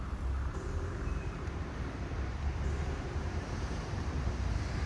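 Road traffic noise: a steady low rumble with a faint engine hum at times.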